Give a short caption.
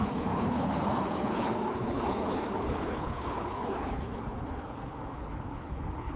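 Jet airliner engines on final approach.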